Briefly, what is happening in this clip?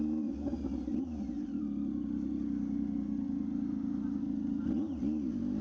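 Several motorcycles with loud open exhausts running together. One is held at a steady high engine note while others rev up and drop back, their pitches rising and falling over each other.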